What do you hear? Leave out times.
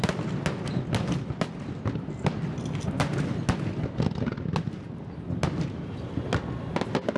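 Finale barrage of aerial firework shells bursting in rapid succession: a dense run of sharp bangs over a continuous low rumble.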